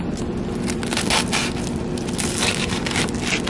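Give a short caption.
Table knife sawing through a toasted bread sandwich on a plate.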